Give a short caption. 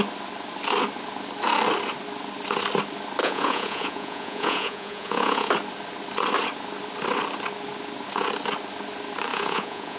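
Domestic cat purring contentedly while being stroked.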